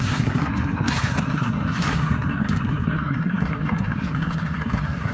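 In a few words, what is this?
mud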